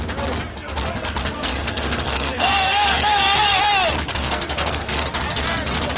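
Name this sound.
car engine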